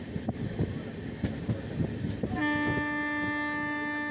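Train running on the rails, a steady rumble with wheel clicks, heard from inside a moving coach. About two and a half seconds in, a locomotive horn sounds one steady, unchanging blast that lasts about two seconds.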